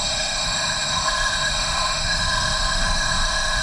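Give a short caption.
Steady electrical whine made of several high held tones over a low hum, from the energised Sperry SR120 gyrocompass repeater and its transmission motor under bench test.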